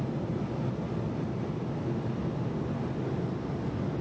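Steady, loud cabin noise of an airliner: an even rush of engine and air noise, heaviest in the low end.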